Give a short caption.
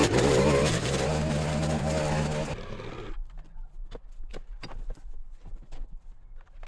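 String trimmer running at cutting speed, whipping through dry grass and weeds, with a steady high engine note and a rush of cutting noise.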